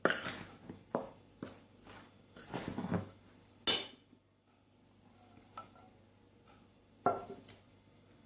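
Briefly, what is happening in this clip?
Steel spoon scraping and clinking against a stainless steel bowl while stirring a dry, crumbly powder mix, in irregular strokes.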